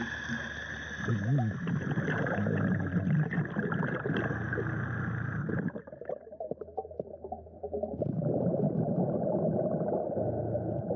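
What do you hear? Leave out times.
Underwater sound of a diver in a river.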